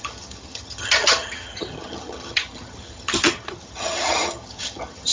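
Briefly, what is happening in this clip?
Separate hard clicks and knocks, with short stretches of scraping, from metal wood-lathe fittings and a square Perspex block being handled at the lathe headstock while the block is mounted for turning.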